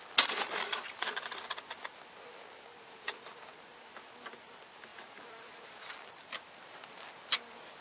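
Thin metal tool clicking and scraping in a hive's slotted metal entrance reducer: a quick rattling run of clicks about half a second in, then a few single clicks, one sharp one near the end. Honey bees buzz faintly at the entrance.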